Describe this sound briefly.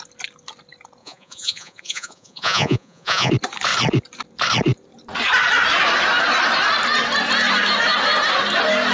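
Close-miked eating of crispy battered fried chicken wings: a steady run of small crisp crunches and chewing.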